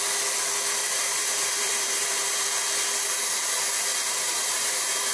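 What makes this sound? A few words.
electric drill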